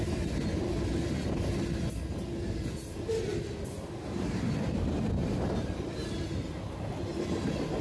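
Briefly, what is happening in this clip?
CSX freight train of tank cars and covered hoppers rolling past at speed: a steady rumble and clatter of steel wheels on the rails, with irregular clicks and a sustained wheel squeal throughout.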